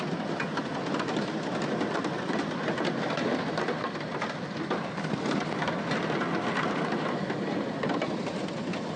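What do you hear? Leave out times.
Hail and heavy rain striking the airliner's fuselage and windows, heard from inside the cabin: a steady rush of noise broken by many sharp, separate hits.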